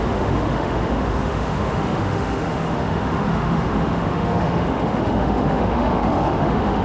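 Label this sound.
road traffic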